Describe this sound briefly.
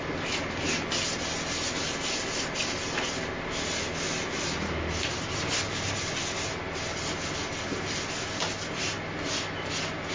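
Wet sanding of a primed steamer-trunk lid by hand with a small piece of sandpaper: quick, continuous back-and-forth rubbing strokes.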